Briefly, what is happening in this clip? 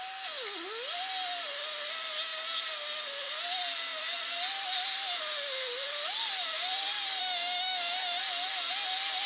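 Die grinder grinding rust off the steel deck of a brush-hog mower, its whine wavering in pitch as it bites into the metal.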